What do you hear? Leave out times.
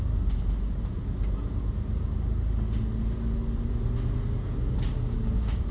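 Double-decker bus with a Cummins L9 diesel and ZF Ecolife six-speed automatic, heard from inside the cabin.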